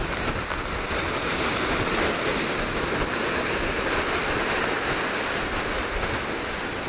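Sea waves surging and breaking over the concrete tetrapods of a breakwater, a steady rushing wash, with wind buffeting the microphone.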